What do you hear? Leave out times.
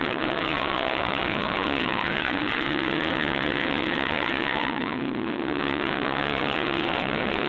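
Drift car's engine revving hard, its pitch swinging up and down through the slide, over tyre squeal. Loud throughout.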